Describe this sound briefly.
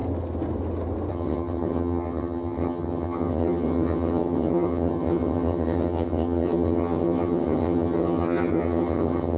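Volkswagen Kombi van's engine running steadily under load as it climbs a dirt road, with tyre and body rattle noise, heard from inside the cab.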